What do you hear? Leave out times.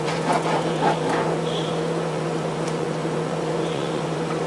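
Chef's knife cutting raw chicken on a plastic cutting board.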